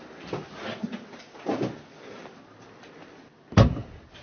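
Knocks and thumps in a small room: a few softer thuds, then two loud, sharp knocks close together near the end.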